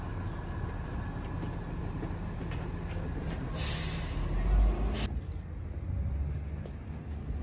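Street noise from a heavy vehicle: a low, steady engine rumble, with a loud hiss of released air, like an air brake, about three and a half seconds in that lasts just over a second.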